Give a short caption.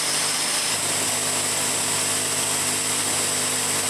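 A 1988 German cam-shaft-controlled automatic lathe running steadily as it turns wooden beads from a rod: an even motor hum under a steady hiss of cutting.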